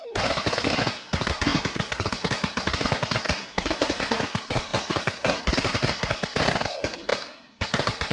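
A string of firecrackers going off: a rapid, dense crackle of pops in several runs, broken by short pauses.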